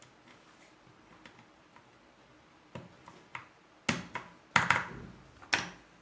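Keycaps being pressed down on a wooden-cased Ducky One 2 Mini mechanical keyboard: faint ticks at first, then about seven sharp plastic clicks in the second half as the last keys are seated.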